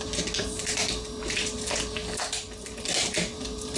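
Plastic toy and its packaging being handled: irregular sharp clicks and crackles about twice a second, the loudest about three seconds in, over a faint steady hum.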